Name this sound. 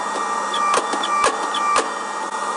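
forging press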